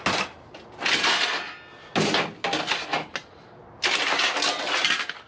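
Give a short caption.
Lengths of extruded 6063 aluminum scrap clanking and rattling against each other as they are shifted by hand, in irregular bursts of clatter with short pauses between.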